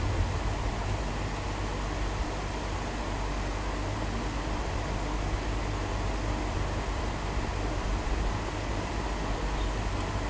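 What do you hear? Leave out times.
Steady background room noise.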